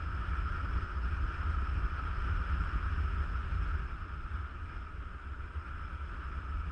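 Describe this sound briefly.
Wind buffeting the camera microphone on a moving motorcycle, with steady engine and road noise underneath.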